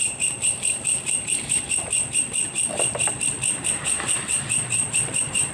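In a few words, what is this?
insects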